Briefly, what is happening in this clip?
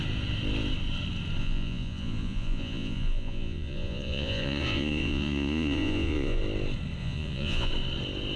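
2019 Kawasaki KX250's single-cylinder four-stroke engine heard from on board while it is ridden hard, the revs repeatedly climbing and dropping as the rider accelerates, shifts and rolls off around the track.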